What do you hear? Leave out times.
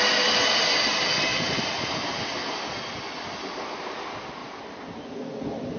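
SNCB AM 08 (Siemens Desiro ML) electric multiple unit pulling away and passing.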